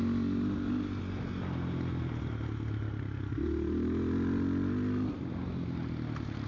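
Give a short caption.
Single-cylinder dirt bike engine under way on a trail ride. The revs climb and drop again and again as the bike accelerates and shifts.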